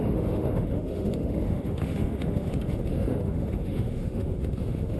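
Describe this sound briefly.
Wind buffeting the microphone.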